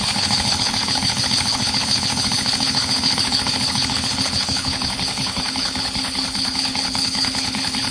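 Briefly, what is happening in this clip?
Stuart Score model twin-cylinder steam engine running on compressed air: a rapid, even exhaust beat over a steady hiss of air.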